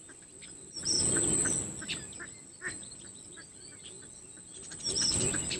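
Nestling birds in the nest giving two harsh, raspy calls, one about a second in and one near the end, over faint scattered chirping and a steady high whine.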